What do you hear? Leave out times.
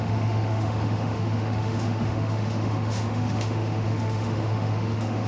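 A steady low hum fills the background, with a few faint, scattered crackles of dry red onion skin being peeled off by hand.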